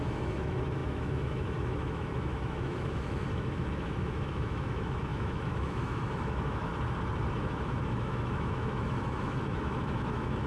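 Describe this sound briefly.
Heavy tow truck's diesel engine idling steadily: a low, even rumble with no change in speed.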